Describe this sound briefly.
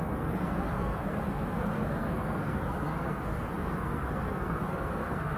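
Airbus A319-132 airliner's twin IAE V2500 turbofan engines at climb power, heard from behind as the jet climbs away: a steady rumble that slowly fades.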